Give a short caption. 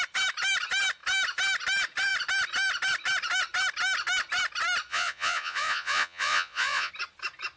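Green junglefowl calls played as a hunting lure, a rapid, continuous run of clucking notes.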